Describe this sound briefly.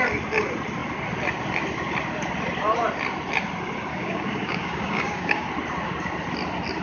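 City street noise: a steady hum of traffic with distant, indistinct voices of people talking.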